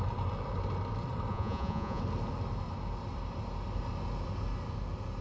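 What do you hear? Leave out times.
Deep, steady rumbling from the Mirage volcano show's sound system, slowly dying away as the eruption ends.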